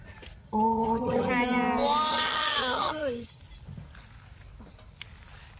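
A single drawn-out vocal call lasting nearly three seconds, starting about a second in. It holds one pitch at first, then swoops up and back down before dying away.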